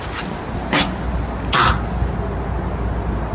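A small dog giving two short, sharp barks during play, the second louder, about a second and a half and one and a half seconds in.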